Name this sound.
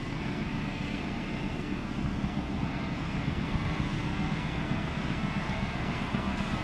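diesel locomotive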